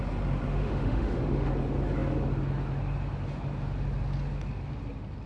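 1969 Mercury Cougar XR-7's V8 engine running as the car pulls away at low speed. It is loudest about one and a half seconds in, then fades as the car drives off.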